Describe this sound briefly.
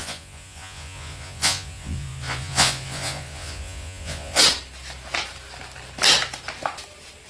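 Cardboard boxes and a paper mailer being handled and opened: paper and cardboard rustling with a series of sharp taps and knocks, over a low steady hum.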